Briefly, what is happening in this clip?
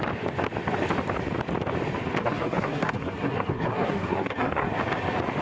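Indian Railways passenger train running at speed, heard from an open coach doorway: a steady rush of wind on the microphone over the train's running noise.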